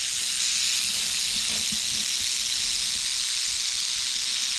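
Timber rattlesnake shaking its tail rattle: a steady, high, dry buzz, the rattle vibrating about 90 times a second. It starts abruptly and breaks off near the end.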